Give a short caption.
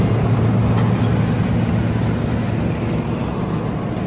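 John Deere combine running while harvesting soybeans: a steady engine and machinery drone with a low hum. It shifts abruptly in tone and level a few times.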